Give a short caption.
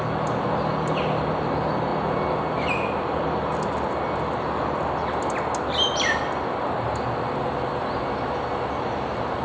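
Pork belly sizzling steadily on a disposable cardboard-box charcoal grill, with a few small pops; the grill is not hot enough to char the meat.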